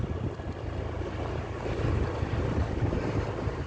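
Wind buffeting the microphone: an uneven low rumble that rises and falls, with a faint hiss above it.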